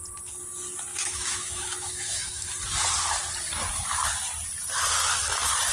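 A downed wild boar lying in a trap, breathing with rasping gasps: two noisy swells in the second half, the louder one near the end. A single sharp click comes about a second in.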